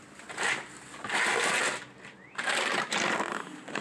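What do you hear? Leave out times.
Rustling and scraping in several bursts as things are moved around in a plastic storage tote.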